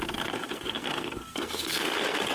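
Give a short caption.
Plastic wheels of a Bruder toy recycling truck rolling over rough concrete as it is pushed along: a steady rough rolling noise with scattered clicks.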